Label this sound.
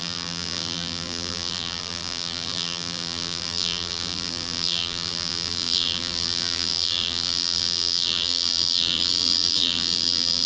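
insect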